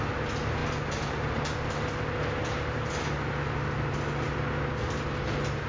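Cabin noise inside a Mercedes Sprinter van driving at highway speed: a steady engine hum under road and wind noise.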